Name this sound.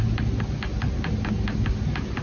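ticking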